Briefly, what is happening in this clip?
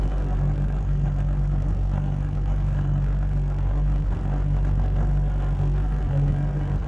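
Diesel engine of heavy construction equipment running steadily at constant speed, heard close up, with a slight change in tone late on.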